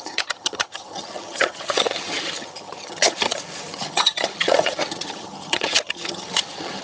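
Tools being handled: scattered clicks and knocks as a socket is fitted to a cordless impact wrench and tools are picked out of a plastic socket case.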